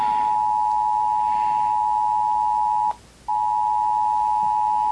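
Mobile phone emergency alert tone: a steady, piercing tone held for about three seconds, cut by a short gap, then held again.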